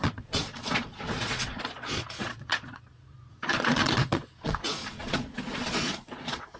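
Plastic storage boxes of DMC embroidery floss being picked up, shown and set down: clattering knocks and rustling. The loudest knocks come right at the start and again about three and a half seconds in.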